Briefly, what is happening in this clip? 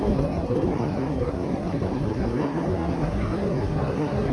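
Ocean surf washing onto a sandy beach, mixed with wind buffeting the microphone: a steady rushing noise heaviest in the low end.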